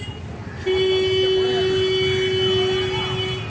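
A vehicle horn sounding one long steady note, held for about three seconds from about half a second in.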